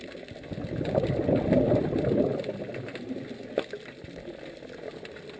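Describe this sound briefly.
Scuba regulator breathing underwater.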